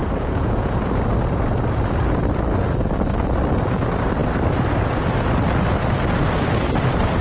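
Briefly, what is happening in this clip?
Heavy wind rushing over the microphone on a moving motorcycle, a 2015 Yamaha FZ6R, with road and engine noise underneath. It stays steady throughout.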